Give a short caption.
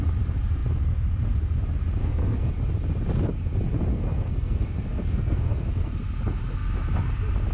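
Wind buffeting the microphone of a moving motorcycle, with the engine running underneath as a steady low rumble.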